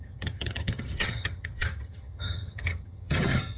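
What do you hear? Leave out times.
Hard plastic of a CD jewel case being handled.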